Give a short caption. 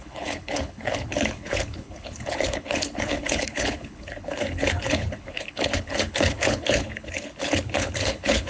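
Lemon halves twisted hard on a plastic hand reamer juicer: a rapid, rhythmic scraping of rind and pulp against the ridged cone, with wet squelching as the juice comes out.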